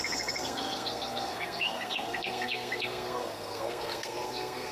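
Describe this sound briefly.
A chorus of songbirds chirping and trilling: many short, quick phrases and rapid note series that overlap throughout. Underneath runs a low, slowly wavering drone.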